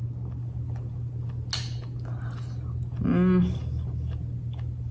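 A woman chewing a chewy piece of beef-and-buffalo jerky, with faint clicking mouth sounds. There is a short breathy noise about one and a half seconds in and a brief hummed "mm" past the middle, over a steady low hum.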